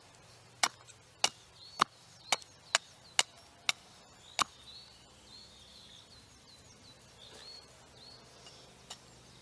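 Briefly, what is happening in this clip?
Carving axe hewing a wooden spoon blank held upright on a chopping stump.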